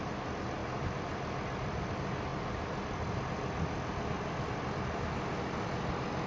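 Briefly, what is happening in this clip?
International 1086 tractor's DT414 six-cylinder turbo diesel running steadily.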